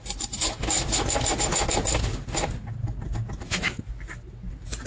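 A ratchet wrench clicking in a quick even run, about seven clicks a second, on bolts of a snowmobile engine being installed. After it come a few scattered clicks and rubbing from handling tools and parts.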